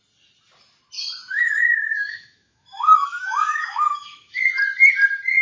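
Masked laughingthrush (poksay Hongkong) singing: three loud whistled phrases beginning about a second in. The middle phrase is three rising slurred whistles, and the last is a quick run of notes alternating between two pitches.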